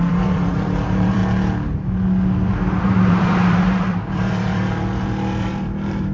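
Jeep Grand Cherokee's 5.7 Hemi V8 with its catalytic converters deleted, accelerating at highway speed, heard from inside the cabin. The exhaust has a loud, steady drone and swells in the middle.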